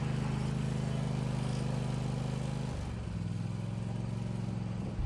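Toro TimeCutter MAX zero-turn mower engine running steadily. About two and a half seconds in, its note drops a little lower and softer, and a low rumble comes in near the end.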